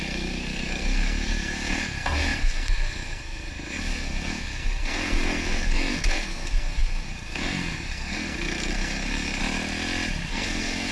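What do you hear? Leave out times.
Dirt bike engine running on a trail ride, its pitch rising and falling with the throttle.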